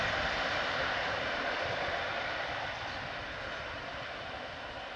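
Passenger train rolling away along the track after passing the platform, its wheel and rail noise a steady rumble that fades gradually.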